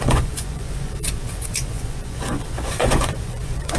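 Scissors cutting ribbon off a spool, with the ribbon rustling as it is handled: a few short, sharp snips spread over the seconds.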